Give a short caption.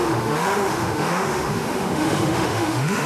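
Koenigsegg Agera's twin-turbo V8 idling steadily.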